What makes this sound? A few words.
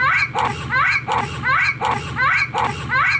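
children screaming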